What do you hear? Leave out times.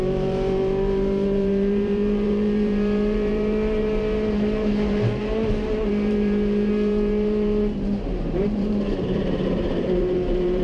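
Metro-based race car's four-cylinder engine running hard, heard from inside the cabin.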